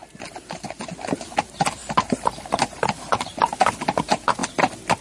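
A fast, uneven run of sharp clop-like knocks, about five a second, starting faint and growing louder before cutting off near the end.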